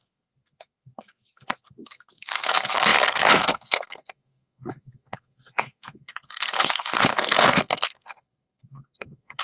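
Foil trading-card pack wrappers crinkling as they are handled and opened, in two longer spells about two and a half and six and a half seconds in, with small clicks and ticks between.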